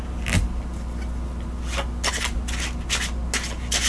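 Tarot cards being handled and shuffled: a string of short card flicks and scrapes, over a steady low hum.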